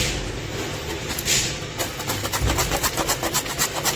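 Raw potato being sliced on a handheld steel potato-chip slicer: two rasping strokes across the blade, then a fast run of short scraping clicks, several a second, as the potato is worked back and forth.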